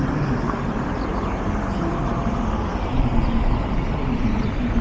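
Outdoor street ambience: a steady low rumble with faint distant voices and a brief swell about three seconds in.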